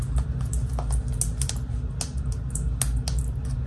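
Irregular light clicks and taps of fingernails picking at plastic craft-supply packaging, a struggle to get it open.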